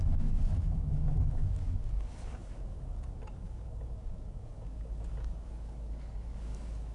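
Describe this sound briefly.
Low, steady cabin rumble of a Mercedes-Benz S580 driving: road and drivetrain noise heard from inside the car.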